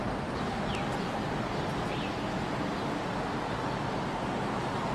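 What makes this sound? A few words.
ambience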